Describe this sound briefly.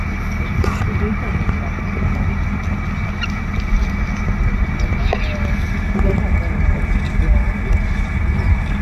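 Vultures feeding at a carcass. The background is faint and steady.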